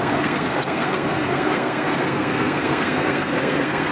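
Borewell drilling rig running: a loud, steady mechanical din.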